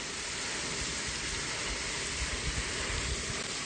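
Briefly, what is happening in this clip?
Lake fountain throwing a tall jet of water, a steady hiss of spray falling onto the water's surface.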